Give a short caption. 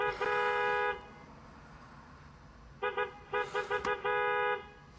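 Car horns honking repeatedly.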